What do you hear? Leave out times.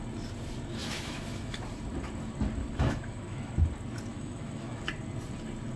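Close-up eating of glass-noodle soup with tofu: scattered slurps of noodles and broth and a metal spoon against a ceramic bowl, with a few dull low thumps.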